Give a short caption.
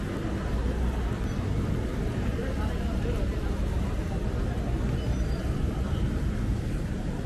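Busy pedestrian street ambience: a steady low rumble under the indistinct chatter of passersby.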